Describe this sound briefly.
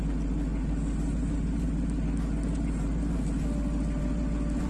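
Old lorry's diesel engine running steadily under way, heard loud from inside the cab.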